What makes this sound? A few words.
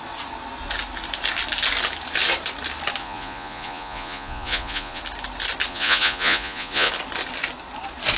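card pack wrapper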